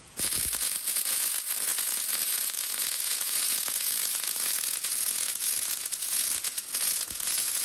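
Flux-core wire-feed welder arc crackling steadily as a bead is laid on a steel bicycle frame tube, starting just under half a second in.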